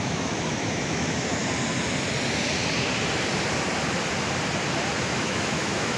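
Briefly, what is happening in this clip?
Steady rushing of a small waterfall pouring into a river pool.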